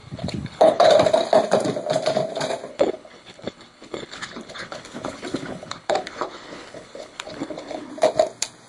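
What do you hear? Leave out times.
A Brittany spaniel puppy nosing and shoving a plastic water bowl.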